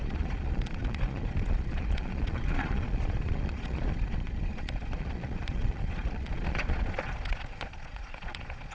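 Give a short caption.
Road bike rolling over a rough gravel and grass dike path: tyre rumble with many sharp clicks and rattles from bumps and stones, and wind buffeting the microphone.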